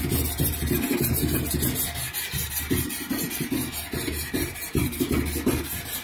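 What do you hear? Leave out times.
Hand file rasping over a steel knife blade ground from a large bearing, clamped in a vise, in repeated back-and-forth strokes.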